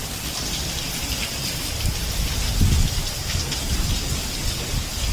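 Heavy rain falling steadily on a paved courtyard and potted plants, a dense even hiss. A brief low rumble swells about two and a half seconds in.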